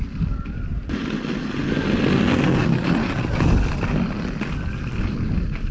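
Wind buffeting the microphone over a rough rumble of movement on asphalt. The sound changes abruptly about a second in to a fuller, hissier rush.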